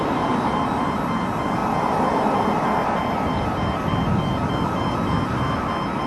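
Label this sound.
road traffic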